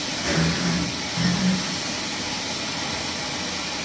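Water jetting from a pressure sprayer wand onto an air-conditioner coil: a steady, loud hiss of spray that cuts off at the end.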